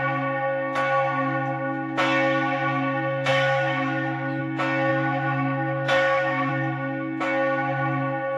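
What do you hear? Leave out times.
Church tenor bell being rung down: its clapper strikes the swinging bell in quick, even succession, each stroke ringing on into the next over a steady deep hum.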